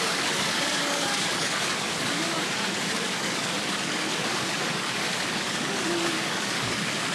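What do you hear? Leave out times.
Steady rush of running water in an otter pool enclosure, with faint voices in the background.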